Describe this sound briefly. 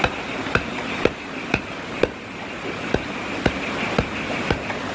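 Wooden stick pounding dry clay lumps on a leaf to crush them to grit.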